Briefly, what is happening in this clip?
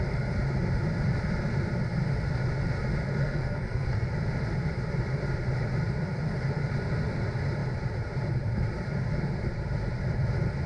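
Motorcycle engine running steadily at cruising speed, with wind noise over it.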